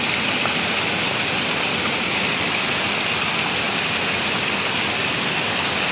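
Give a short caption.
Steady rush of turbulent water pouring through a weir, an even, unbroken roar.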